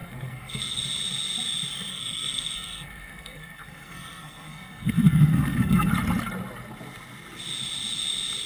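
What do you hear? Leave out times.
A scuba diver breathing through a regulator underwater.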